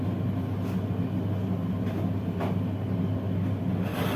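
Commercial kitchen extraction hood fan running with a steady low hum. A short rustle comes near the end.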